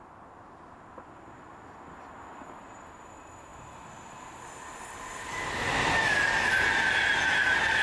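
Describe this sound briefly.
A Virgin Pendolino electric express passing close at speed.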